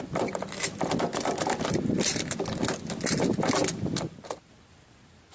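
A key rattling and clicking in a VW T4 Transporter's door lock cylinder, with the keyring jangling, as the key is worked in a faulty lock barrel. It makes a quick, uneven run of clicks that stops about three-quarters of the way through.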